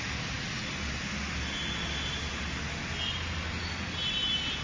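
Steady street traffic noise: a low engine rumble under a constant hiss, with a few faint short high tones.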